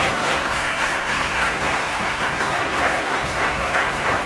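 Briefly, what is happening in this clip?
Audience applauding steadily: a dense patter of many hands clapping, with a few voices heard among it.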